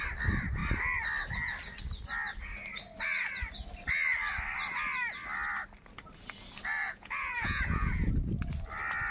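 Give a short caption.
A flock of house crows cawing constantly, many harsh calls overlapping as they squabble over food.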